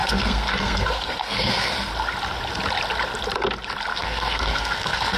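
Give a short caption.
Choppy sea splashing and slapping irregularly against a sea kayak's hull as it paddles through rollers, with wind rumbling on the microphone.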